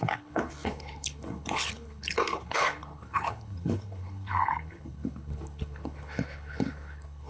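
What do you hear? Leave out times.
Close-miked eating: a person chewing and biting food with wet, crunchy mouth sounds and sharp clicks.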